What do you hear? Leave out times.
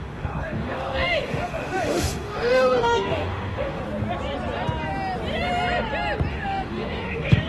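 Indistinct shouts and calls from soccer players and sideline spectators on an open pitch, overlapping throughout.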